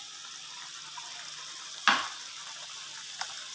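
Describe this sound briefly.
Thick spice paste with shrimp, corn and potato sizzling steadily in a wok.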